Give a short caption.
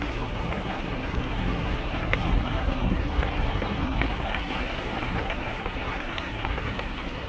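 Noise of a bicycle ride on the camera microphone: steady wind rush and tyre rumble.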